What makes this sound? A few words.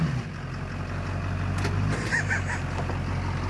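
diesel truck engine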